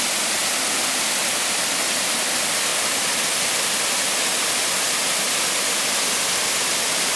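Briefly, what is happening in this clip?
Wide waterfall rushing steadily, a continuous hiss of falling water, strongest in the high pitches and unchanging throughout.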